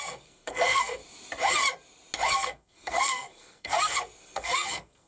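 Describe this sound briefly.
A large flat hand file taking casting flashing off a model steam engine cylinder casting.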